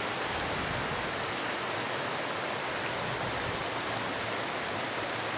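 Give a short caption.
Creek water rushing steadily over rocks.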